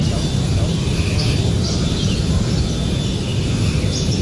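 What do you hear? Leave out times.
Outdoor ambience on a golf course: a steady low rumble with faint, scattered bird chirps.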